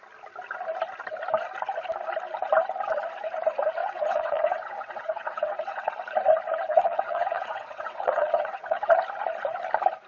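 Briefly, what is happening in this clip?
Muffled underwater noise picked up by a submerged camera in a river.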